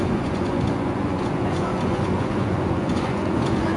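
Iveco Crealis city bus running: a steady drive and road noise with a low steady hum, and a few light clicks.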